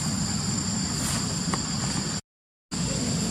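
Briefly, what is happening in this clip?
Steady high-pitched chorus of insects, crickets or cicadas, over a low background rumble.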